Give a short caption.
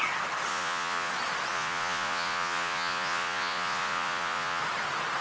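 Outdoor ambience: a steady rushing background noise with scattered short bird chirps.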